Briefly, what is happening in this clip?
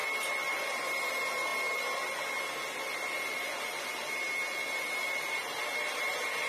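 Handheld hair dryer running steadily: an even rush of air with a thin, constant high whine on top. It is a personal-use dryer, not a salon model, and its user finds it weak.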